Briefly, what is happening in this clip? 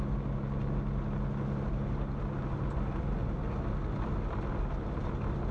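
Tractor-trailer's diesel engine running steadily at highway speed, with road rumble, as heard inside the cab.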